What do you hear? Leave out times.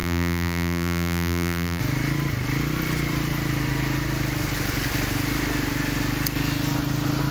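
Small motorcycle engine running steadily while riding, its pitch drifting slightly with the throttle, over the wash of tyres through floodwater.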